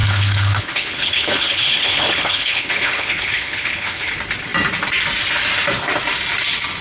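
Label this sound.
coffee machine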